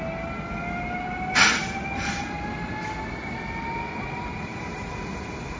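PKP EP07 electric locomotive under way, its drive giving a whine that rises steadily in pitch as it gathers speed, over a steady rolling rumble. A sharp clank comes just under one and a half seconds in, followed by two fainter ones.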